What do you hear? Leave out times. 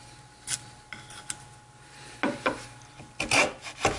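Hand router plane paring the floor of a shallow recess in cherry.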